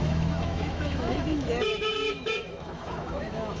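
A vehicle horn honks twice in a crowded street, a toot of about half a second roughly two seconds in and a short one right after, over the low running of an engine and the voices of people around.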